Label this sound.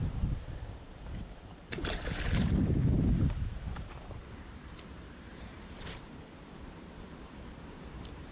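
wind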